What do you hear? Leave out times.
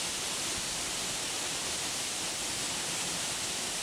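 Waterfall pouring down a rock face into its pool: a loud, steady, hissing rush of falling water that never lets up.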